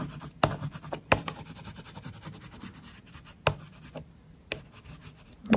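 Light green oil pastel rubbed in short strokes across paper: a soft, faint scratching with a few sharper ticks scattered through it.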